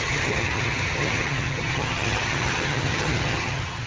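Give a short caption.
Small waves washing onto the shore.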